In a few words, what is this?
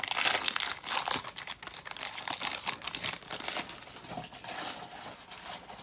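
card pack wrapper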